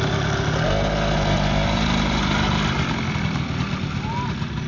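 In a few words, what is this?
quad bike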